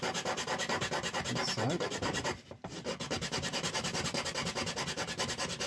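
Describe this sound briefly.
Hand file rasping at the edge of a plastic remote-control casing in rapid, short back-and-forth strokes, notching out a square opening.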